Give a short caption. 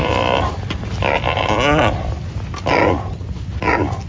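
Wild boar squealing in distress as Komodo dragons bite it.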